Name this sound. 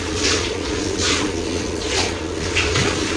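dog scrubbing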